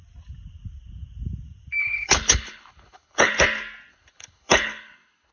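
Shot timer start beep, then a fast string of shots: two suppressed AR-style rifle shots in quick succession, two pistol shots about a second later, faint reload clicks, and a final pistol shot about a second after that. The string from beep to last shot lasts about 2.8 seconds.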